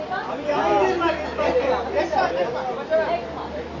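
Chatter: several voices talking and calling out over one another, with no one voice clear.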